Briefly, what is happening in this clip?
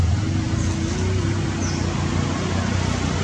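A motor engine running steadily with a low hum, its pitch shifting up and down in small steps, and a few brief high chirps now and then.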